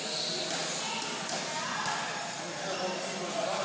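A few gloved punches smacking on focus mitts, sharp separate hits over the echoing hum and voices of a gym hall.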